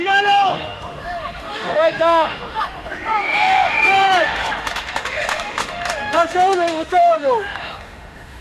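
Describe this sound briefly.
Men's voices shouting and calling out across a rugby pitch during open play and a tackle, in loud bursts through the whole stretch.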